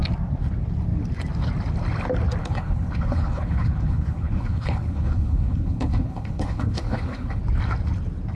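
Wind rumbling on the microphone over small splashes and knocks of water around a diver floating at the dock's edge, with one sharp knock about two and a half seconds in.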